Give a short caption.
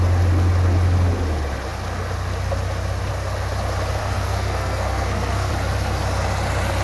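Water cascading in two jets through and over a canal lock's top gate into the lock chamber, a steady rushing noise.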